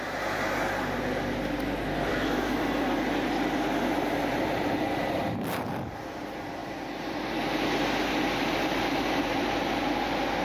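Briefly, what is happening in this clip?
Blower dryer of an automatic car wash running: a loud, steady rush of air.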